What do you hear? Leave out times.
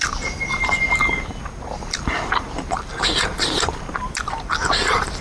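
A person biting and chewing cooked chicken close to the microphone: irregular crunching and wet smacking clicks.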